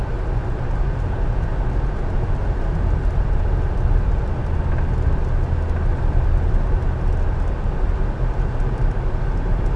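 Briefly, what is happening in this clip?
Steady road noise heard inside a moving car's cabin as it drives on a wet road: a continuous low rumble.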